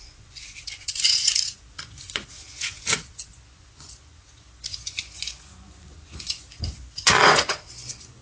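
Tiny iPhone 6 screws and a precision screwdriver clicking and tapping as the screws are set down on a silicone repair mat and the screwdriver works in the phone's frame: scattered light ticks, the loudest about seven seconds in.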